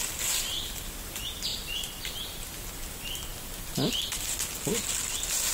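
A bird calling in short, repeated high chirps, about two a second, with a few scattered clicks.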